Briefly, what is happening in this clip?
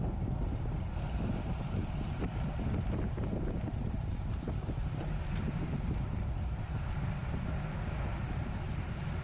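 Steady wind rushing over the microphone of a camera riding along on a road bicycle at racing speed, heavy and deep, with no let-up.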